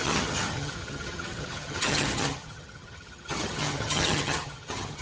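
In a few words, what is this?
power press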